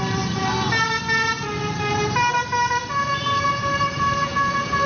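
A bus's Basuri telolet horn playing a tune of several stepped notes, the longest held for about two seconds near the end, over the low rumble of motorcycle and bus engines.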